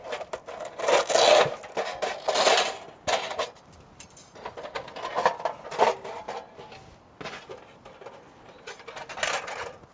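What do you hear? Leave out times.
Pomoly T1 folding wood stove being unfolded and assembled by hand: thin metal panels clinking, scraping and rattling against each other in irregular bursts.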